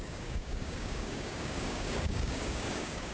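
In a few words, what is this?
ocean surf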